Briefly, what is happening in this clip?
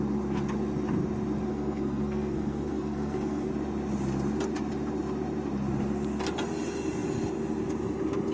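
JCB 3DX backhoe loader's diesel engine running steadily under load while the backhoe digs and dumps soil. A few sharp knocks come through.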